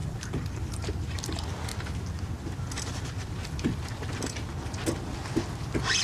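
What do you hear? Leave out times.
Water lapping and sloshing against a plastic fishing kayak's hull.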